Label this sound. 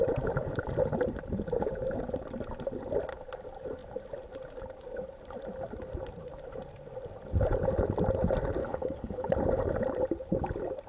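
water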